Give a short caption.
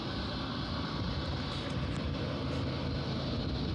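Diesel-hauled intermodal freight train running, a steady low rumble with the drone of the locomotives' diesel engines.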